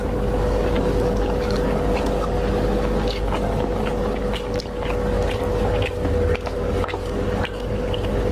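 Close-miked eating: chewing and mouth sounds with fingers mixing rice on steel plates, many small irregular clicks over a steady low hum.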